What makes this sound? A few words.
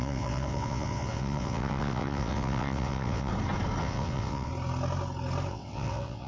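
engine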